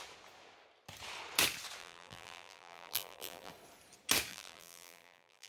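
Shotgun shots at clay targets: two loud shots about one and a half and four and a half seconds in, each with a trailing echo, and fainter shots between them.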